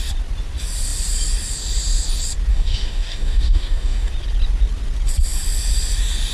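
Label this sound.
spray can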